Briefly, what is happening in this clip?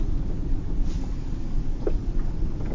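Wind buffeting the microphone: a loud, uneven low rumble, with a few faint ticks above it.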